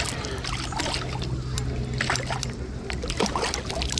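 Pond water splashing and sloshing as a landing net is worked around a hooked carp, with a few sharp splashes near the start, a little after two seconds and about three and a half seconds in.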